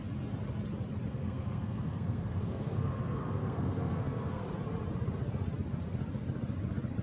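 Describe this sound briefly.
Steady rumble of road traffic.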